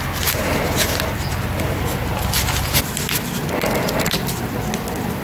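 Paper and cardboard of a firecracker's casing being picked and peeled open by hand: faint rustling with a few sharp clicks, the two loudest about three and four seconds in.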